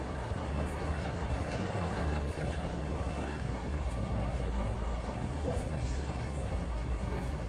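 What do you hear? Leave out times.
Diesel engine of a tractor-trailer running at low revs while reversing, with heavy rain falling.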